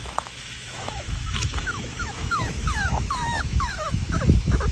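Four-week-old Labrador puppies whimpering: a quick run of short, high squeaks that bend up and down in pitch, starting about one and a half seconds in and coming thick and fast through the rest, with a low rumble underneath.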